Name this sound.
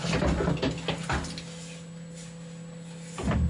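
handling noise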